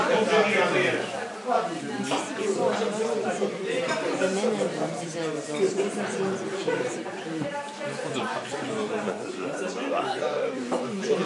PTTK Turbacz, Gorce mountains, Poland - Morning at the breakfast
Lots of laughter - people are happy because the sun came out first time this winter.